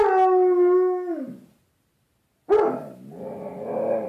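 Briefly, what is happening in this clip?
Dog howling.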